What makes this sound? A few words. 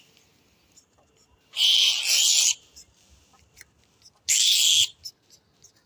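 rat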